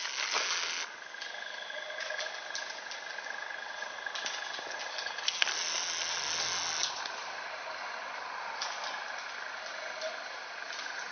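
Gouldian finches pecking and husking seed in a plastic feeding dish: irregular small clicks and taps of beaks on seed and dish, with two brief rustles, about half a second in and again about five and a half seconds in.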